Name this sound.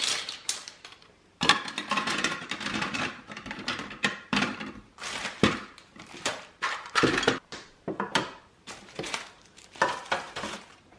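plastic organizers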